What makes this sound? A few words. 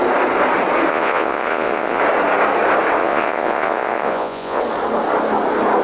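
jet aircraft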